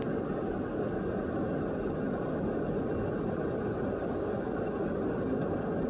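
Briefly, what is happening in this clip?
Steady road and engine rumble of a moving car, heard from inside the cabin with the windows closed.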